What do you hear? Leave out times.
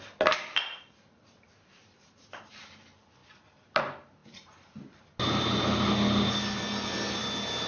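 Wooden parts knocked and set down in a series of sharp clacks.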